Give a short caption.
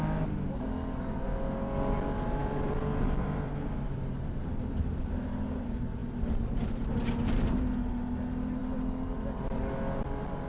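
BMW 325i rally car's straight-six engine heard from inside the cabin, pulling hard with revs rising and falling and several brief dips where the driver changes gear.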